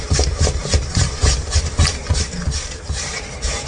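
Hands rolling bread dough into round rolls against a kitchen worktop: repeated soft rubbing and light knocks, several a second, quieter in the second half.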